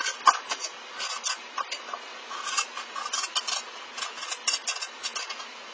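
A stir stick scraping and clicking against a small plastic cup while mixing tinted epoxy resin: a quiet run of quick, irregular ticks and scrapes.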